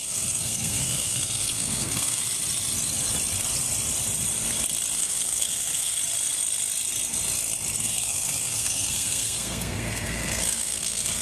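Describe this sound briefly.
Electric motor and spinning blade of a homemade K'Nex lawn mower running in grass, a steady high-pitched whine with a low rumble underneath.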